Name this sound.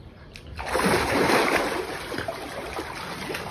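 crocodile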